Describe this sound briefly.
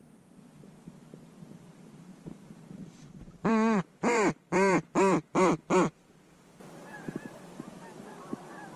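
Goose honking.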